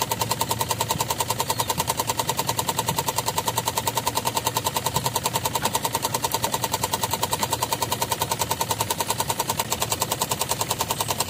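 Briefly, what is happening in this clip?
Miniature diesel water pump model running steadily, a small, fast, even chattering of the engine.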